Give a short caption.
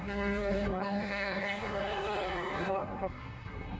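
Vehicle horns on a highway honking in long held blasts.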